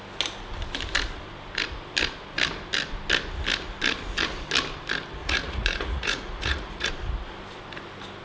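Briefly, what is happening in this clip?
Metal hand tools clicking and knocking on a steel 3-jaw lathe chuck as it is fitted to a rotary welding positioner.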